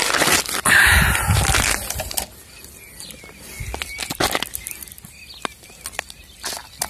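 Rustling and scraping handling noise for about two seconds, then mostly quiet with scattered small clicks and ticks. The truggy's nitro engine is not running.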